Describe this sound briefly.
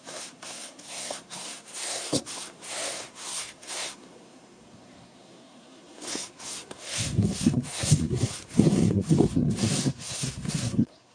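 A wide brush rubbing back and forth over wooden deck boards, spreading a dark finish in a quick series of swishing strokes.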